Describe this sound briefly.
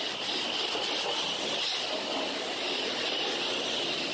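High-pressure washer wand spraying water onto a semi truck's cab and trailer.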